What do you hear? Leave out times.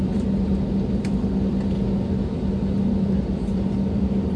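Airbus A320neo cabin noise on the ground: jet engines at idle and the air-conditioning giving a steady rush with a constant low hum, unchanging throughout.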